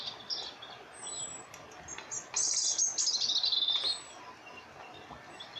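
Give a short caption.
Small birds chirping and trilling in short high-pitched calls that come and go, with a few light knocks in between.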